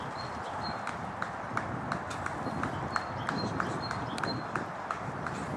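A runner's footfalls on the cross-country course, an even run of short knocks about three a second that starts about half a second in and stops near the end.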